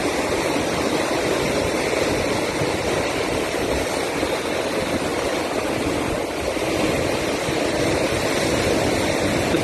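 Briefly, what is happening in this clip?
Ocean surf breaking and washing over flat shoreline rocks, a steady rushing noise, with three brief sharp clicks.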